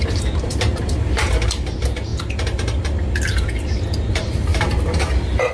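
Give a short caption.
Wooden spoon stirring a runny béchamel sauce, milk just added to the roux, in an aluminium pot: quick repeated clicks and knocks of the spoon against the pot's sides and bottom.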